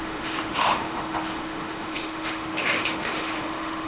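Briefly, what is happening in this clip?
Salted peanuts rattling and clattering in their can as it is tipped up and poured into the mouth: a few short bursts of clicks.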